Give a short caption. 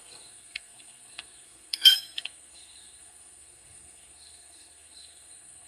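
Steel hand tools clinking and knocking against the rocker arms and cylinder head of a six-cylinder diesel while the valve clearance is set.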